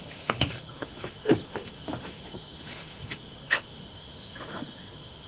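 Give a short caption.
Crickets trilling steadily in a high, even chorus.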